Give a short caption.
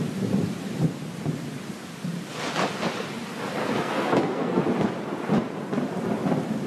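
Tropical thunderstorm: steady heavy rain.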